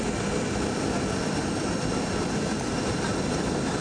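Steady cabin noise of a jetliner in flight: the drone of the engines and rushing air heard from inside the passenger cabin. It is strongest low down, with a few faint steady whines above it.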